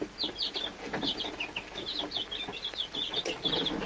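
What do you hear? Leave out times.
Chicks peeping inside an egg incubator.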